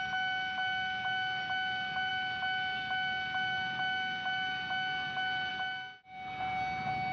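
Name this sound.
crossing bell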